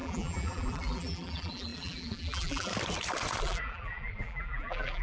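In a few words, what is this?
fish splash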